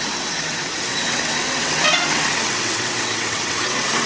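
Engine of a Toyota Hilux pickup running at low revs as it creeps over a rough, muddy dirt track. A brief high-pitched tone sounds about two seconds in.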